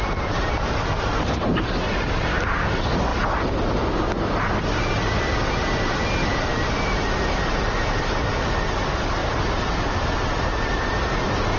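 Steady wind and road noise of a pickup truck driving down a gravel road, heard from a camera mounted on the hood, with wind rushing over the microphone.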